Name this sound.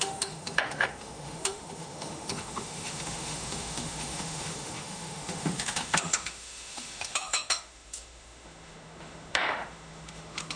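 frying pan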